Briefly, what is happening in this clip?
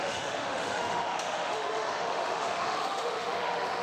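Gym sound during a youth basketball game: a basketball bouncing on the court under a steady din of voices echoing in the hall, with scattered short, high sneaker squeaks.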